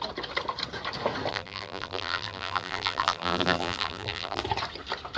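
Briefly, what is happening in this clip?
Domestic pig eating wet slop of kitchen scraps from a feed bowl: continuous wet chomping, lip-smacking and slurping.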